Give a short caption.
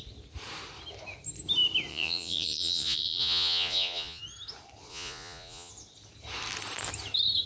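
Wild birds singing.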